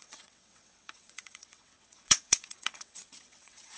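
Plastic tablet housing clicking as it is pressed together by hand, with two sharp snaps close together a little after two seconds in, then lighter clicks.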